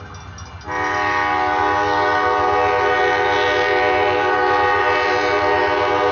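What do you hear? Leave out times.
Amtrak GE P42DC locomotive's multi-chime air horn sounding the grade-crossing signal as the train approaches: long, long, short, long, with the last blast held.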